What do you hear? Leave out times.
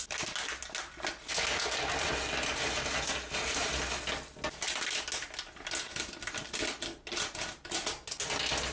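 Plastic snack wrappers crinkling and being torn open, with small hard candies clicking and rattling as they spill out. It comes in long stretches of dense crackle broken by short quieter pauses.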